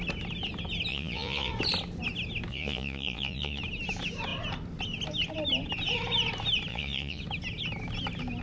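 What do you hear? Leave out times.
A group of chicks peeping constantly while they feed: a dense chorus of short, high, falling chirps, with an occasional lower cluck mixed in.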